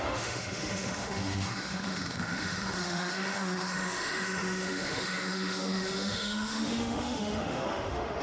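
Racing motorcycle engines at high revs on a circuit, loud and continuous, the engine note rising and falling as bikes accelerate and pass.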